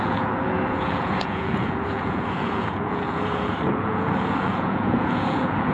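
Camel being hand-milked: jets of milk squirting into a metal bowl of milk in a steady rhythm, about two squirts a second, over a steady rushing background.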